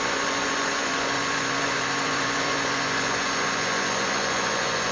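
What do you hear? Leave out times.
Makita DHR242 18V cordless rotary hammer with its dust-extraction attachment, drilling into a tiled floor.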